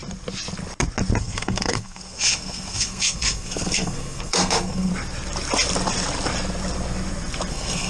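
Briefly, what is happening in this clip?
Sharp knocks and clatter of fishing gear and a landing net against a small boat while a hooked fish is played and netted.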